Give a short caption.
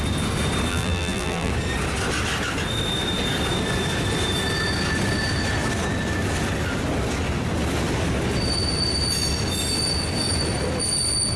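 Mixed freight train of tank cars, boxcars and covered hopper cars rolling past: a steady rumble of steel wheels on rail, with high-pitched wheel squeals coming and going.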